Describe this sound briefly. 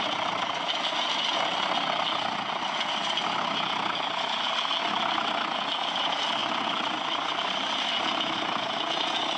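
Eschlböck Biber 85 wood chipper running steadily, powered by a Valtra S 323 tractor, as logs and branchwood are fed into its toothed feed rollers and chipped. It makes a loud, even machine noise with a steady high whine running through it.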